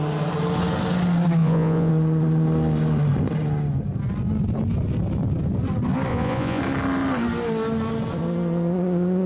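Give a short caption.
Rally cars, a Skoda Fabia R5 and a Renault Clio Maxi, running flat out on a test stage one after another.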